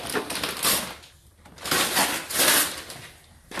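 Cardboard toy box and its plastic packaging being handled, rustling and scraping in two short bursts with a pause between.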